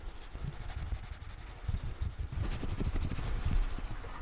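Wind and road noise buffeting a moving camera's microphone: a loud, rough rushing with low rumbling thumps.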